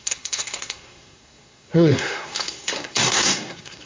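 Quick light clicks and rattles of hand tools on a workbench, then a short groan that falls in pitch about two seconds in, followed by knocks and rubbing as hands grip the engine's cylinder heads.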